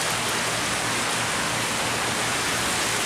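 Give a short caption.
Steady splashing hiss of water circulating in a seawater holding tank, over a low steady pump hum.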